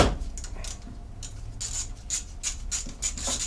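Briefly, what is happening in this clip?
Socket ratchet clicking in quick runs as the 10 mm bolts holding the high-pressure pipes onto a car's air-conditioning condenser are undone.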